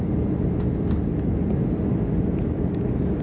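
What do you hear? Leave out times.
Airbus A320 cabin noise on approach: the steady roar of the jet engines and rushing air heard from inside the cabin.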